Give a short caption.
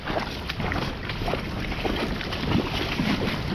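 Gusty wind buffeting the microphone, with splashing and scuffing from wading steps in a shallow river.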